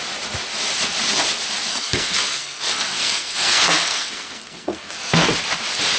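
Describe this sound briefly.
Plastic bubble wrap being pulled out of a cardboard box and handled, a continuous crinkling and rustling.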